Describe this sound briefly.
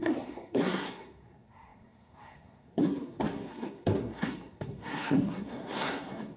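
Plastic paint bucket with a thin metal wire handle being pulled, pushed and knocked about on a tiled floor by a baby's hands.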